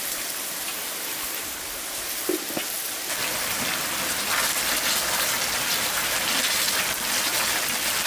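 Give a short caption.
A metal skimmer scrapes and taps through cooked rice in a steel pot, giving many short clicks.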